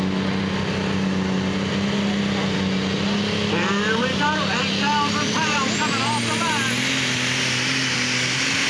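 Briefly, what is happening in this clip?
Case IH 8950 super stock pulling tractor's multi-turbocharged diesel engine at full throttle under load during a pull.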